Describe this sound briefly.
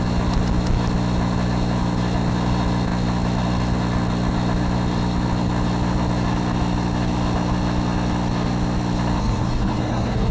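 Saltwater aquarium's pumps and water circulation running: a steady electrical hum under a constant rush of moving water.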